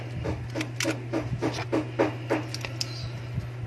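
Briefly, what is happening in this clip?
Irregular clicks, taps and light scraping as the plastic and metal parts of a Vivo Y91 phone are handled and pressed together during reassembly onto a replacement LCD, some clicks coming in quick runs. A steady low hum runs underneath.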